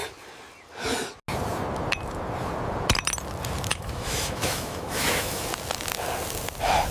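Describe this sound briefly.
Stone knapping: stone struck and scraped against stone, with a few sharp clicks over a steady noisy hiss.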